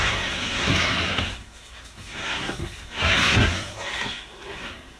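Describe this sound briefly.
IKEA Alex five-drawer unit being pushed and shoved across the floor: scraping and rubbing in three or so stretches, with knocks and thuds in between.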